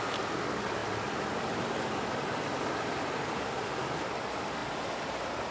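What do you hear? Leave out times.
Steady rush of water falling in a fountain cascade, an even noise that holds unchanged throughout.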